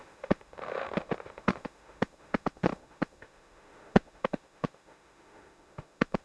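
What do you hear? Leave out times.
Aerial firework shells bursting: a rapid, uneven string of sharp bangs and pops.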